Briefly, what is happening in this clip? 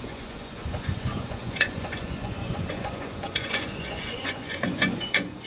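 Clicks, scrapes and rattles of a new parking brake cable and its coiled spring being worked through the backing plate of a 1974 Ford F100's rear drum brake.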